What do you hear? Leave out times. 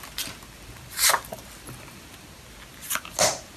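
Trading cards being handled and sorted by hand.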